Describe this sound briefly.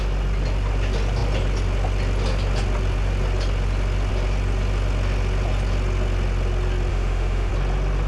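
John Deere 3650 tractor's diesel engine running steadily under load while hauling about 21 tonnes of potatoes.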